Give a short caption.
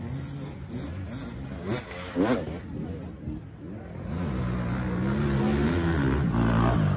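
Dirt bike engines revving hard on a steep dirt hill climb, the pitch rising and falling over and over as the riders blip and hold the throttle.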